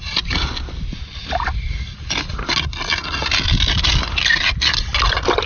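Metal lobster hook probing a lobster hole under a rock in shallow water, scraping and knocking against sand and stone in a run of short, irregular scrapes and clicks that come thicker in the second half.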